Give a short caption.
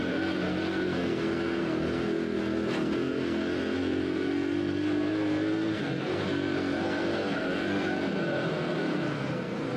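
A 115cc single-cylinder four-stroke underbone motorcycle engine (Aveta Ranger Cub Cross 115) running under way, its note rising and falling with the throttle several times.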